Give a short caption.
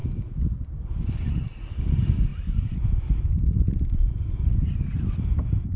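Pedal drive of a fishing kayak being pedalled: mechanical clicking and whirring.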